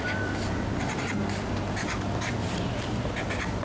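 Marker pen writing numbers on white card: a faint run of short, quick pen strokes.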